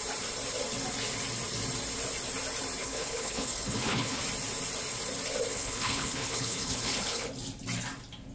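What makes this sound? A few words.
water tap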